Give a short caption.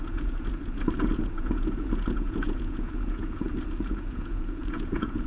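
Subaru Baja driving along a gravel road, heard through a camera mounted on its roof rack: a steady rumble of road and wind noise, with frequent small ticks and rattles throughout.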